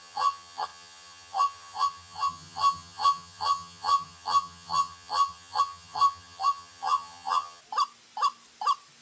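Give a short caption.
White-breasted waterhen (ruak-ruak) calling.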